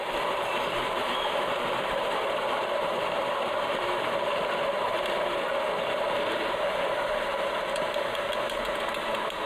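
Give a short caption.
A quick run of clicks.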